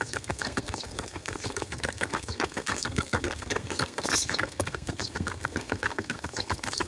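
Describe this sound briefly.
A grey rahvan horse, a Turkish ambling breed, walking slowly on a hard dirt track: a steady, uneven run of hoof clops.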